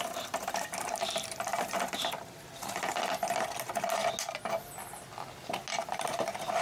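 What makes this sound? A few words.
brush scrubbing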